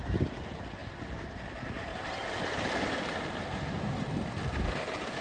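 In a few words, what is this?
roller coaster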